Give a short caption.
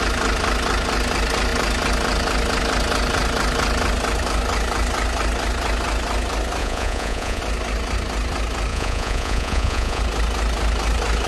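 Hino Ranger truck's inline-six turbodiesel idling steadily, heard close up in the open engine bay with the cab tilted: an even, low, pulsing diesel rumble.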